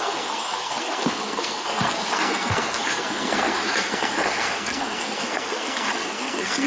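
Creek water running steadily along the trail, with a few soft knocks.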